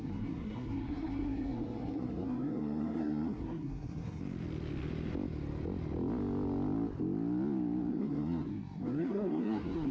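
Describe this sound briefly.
Yamaha 250 motocross bike engine under hard riding, revving up and down over and over as the throttle is worked and the gears change.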